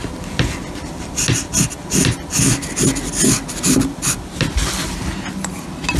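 Pencil drawing lines on a sheet of felt: a run of short, faint scratching strokes, about a dozen over three seconds, then the strokes stop.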